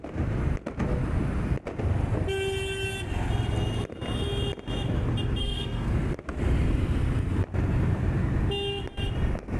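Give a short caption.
Busy road traffic with a steady rumble and car horns honking several times.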